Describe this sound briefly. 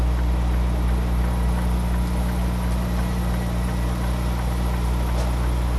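Semi-truck's diesel engine running at a steady low idle.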